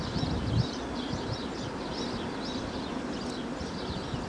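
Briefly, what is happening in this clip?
Birds chirping steadily, a dense stream of rapid short high calls.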